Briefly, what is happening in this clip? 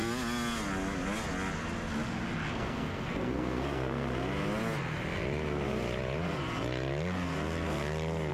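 2017 KTM 250 EXC two-stroke enduro bike engine at racing speed, close to the camera.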